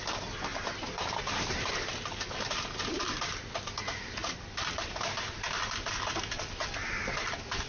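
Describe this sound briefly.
Pigeons pecking grain from a cut plastic bottle feeder: rapid, irregular clicks and taps of beaks on the plastic and the seed, with a few faint bird calls.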